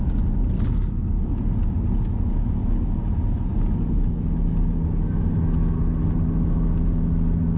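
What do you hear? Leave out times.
Car cabin noise while cruising at highway speed: steady tyre and road rumble with a droning engine note.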